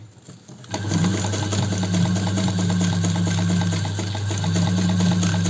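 Singer 216 zigzag sewing machine (1954), driven by its 60 W electric motor, starts about half a second in and sews a straight stitch at a steady speed: a smooth, even motor hum with the rapid, regular ticking of the needle and hook mechanism. Very quiet and soft-running.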